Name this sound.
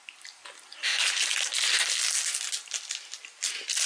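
snack wrapper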